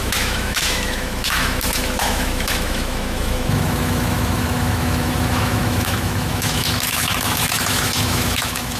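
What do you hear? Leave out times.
Water balloons bursting one after another under a slowly rolling car tyre.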